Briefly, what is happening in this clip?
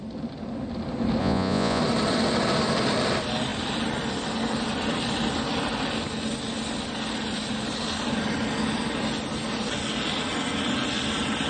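Oxy-fuel gas torch burning with a steady hiss as its flame heats the steel pickaxe head for hardening.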